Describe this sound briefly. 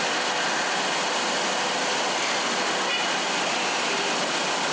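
Lathe spinning a metal pressure cooker lid with a tool held against it: a steady grinding hiss of metal being turned, with a few faint steady tones through it.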